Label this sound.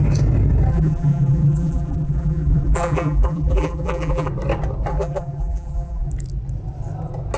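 screwdriver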